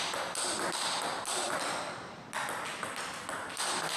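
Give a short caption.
Table tennis rally: a celluloid-type plastic ball hit back and forth, with quick alternating clicks of bat strikes and table bounces.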